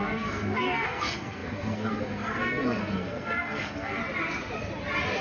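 A group of children's voices chattering and calling out over one another, with adult voices mixed in.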